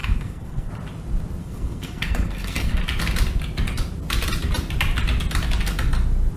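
Computer keyboard keys being typed in several short bursts of keystrokes with brief pauses between.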